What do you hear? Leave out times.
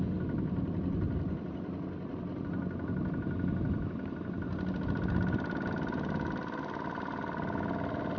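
Single-cylinder diesel engine of a two-wheel walking tractor running steadily under load as it pulls a trailer of rice sacks, with a brief break and a few sudden shifts in the sound where shots change.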